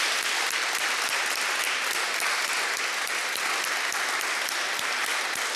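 Audience applauding steadily, a dense wash of clapping with single sharper claps standing out about three times a second.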